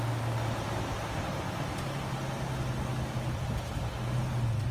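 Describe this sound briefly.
Toyota Tacoma pickup engine starting.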